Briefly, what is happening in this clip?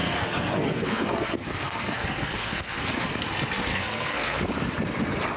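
Steady wind noise on the microphone, rising and falling as the camera moves about.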